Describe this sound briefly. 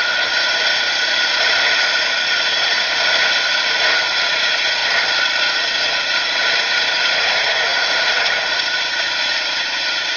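Dirt bike engine running at a steady pace while riding singletrack, with a thin, even drone that has little bass.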